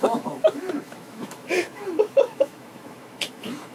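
Short bursts of laughter and chuckling with indistinct voices, coming in brief spurts with gaps between them.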